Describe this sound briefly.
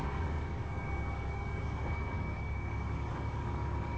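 Kishu Railway diesel railcar running slowly on single track, its engine a steady low rumble.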